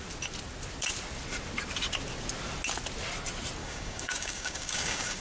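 Pieces of a handmade wooden mini table, a split log and a plank, knocking against each other as they are handled and laid on a campfire. There are three sharp wooden clacks, spaced a second or two apart, among lighter ticks.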